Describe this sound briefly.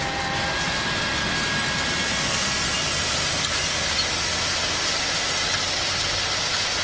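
Tracked John Deere tractor pulling a Horsch seed drill past.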